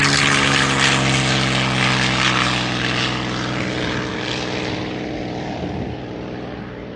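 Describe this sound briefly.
P-51 Mustang's Merlin V-12 engine and propeller at takeoff power as the plane lifts off and passes.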